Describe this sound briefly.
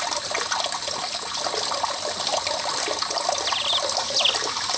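Thin stream of water splashing steadily from a stone spout into the pool below.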